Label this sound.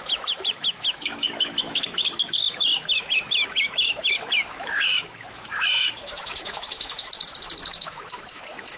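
songbird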